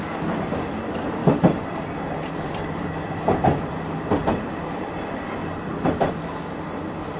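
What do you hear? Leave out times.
Ride-on garden-railway train, a small locomotive pulling passenger wagons along narrow-gauge track, running with a steady hum.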